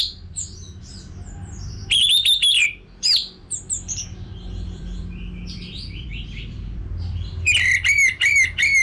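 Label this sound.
thrush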